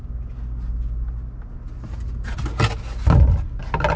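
Cardboard and tools being handled: rustling and scraping as a cardboard template is put down, with a heavier knock about three seconds in. A steady low hum lies underneath.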